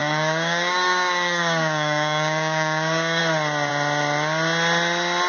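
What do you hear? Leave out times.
Chainsaw mounted in a chainsaw mill, ripping lengthwise through a log at high revs.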